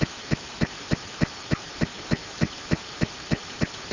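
Steady, evenly spaced ticking, about three sharp ticks a second, keeping an unchanging beat.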